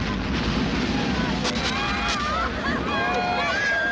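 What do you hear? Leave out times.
Field guns firing again and again, with shells bursting.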